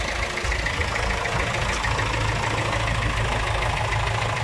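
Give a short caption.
David Brown tractor diesel engine running steadily at low revs.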